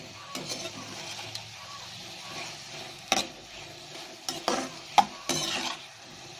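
Cauliflower florets sizzling in oil in a steel kadai while a spatula stirs them, with irregular sharp scrapes and knocks of the spatula against the pan, the loudest about three and four and a half seconds in.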